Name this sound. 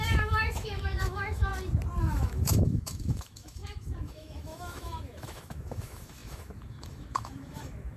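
child voice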